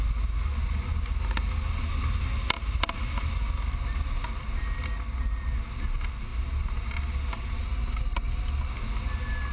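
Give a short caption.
Wind buffeting the microphone of a camera on a hang glider in flight: a steady, loud low rumble of airflow.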